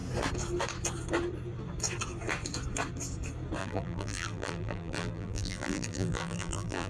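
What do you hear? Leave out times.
Close-up chewing of a crunchy sesame-seed mix.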